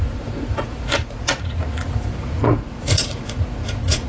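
About half a dozen separate metallic clicks and clacks from a Victor 77 gumball vending mechanism being handled for a test of its 25-to-50-cent conversion, the loudest about two and a half seconds in.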